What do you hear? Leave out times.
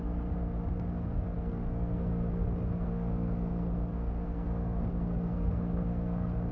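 Motorcycle engine and exhaust running at a steady road cruise, the engine note holding one even pitch.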